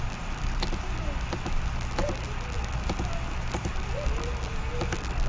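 Computer mouse clicking several times at an irregular pace over a steady low hum.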